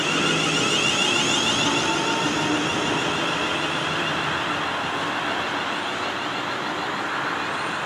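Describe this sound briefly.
Class 350 Desiro electric multiple unit pulling away.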